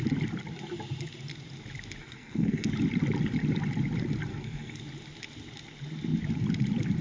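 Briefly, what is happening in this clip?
Scuba diver breathing through a regulator underwater.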